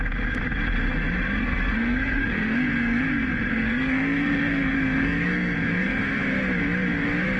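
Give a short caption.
Winged sprint car's V8 engine at full race load, heard from the onboard camera.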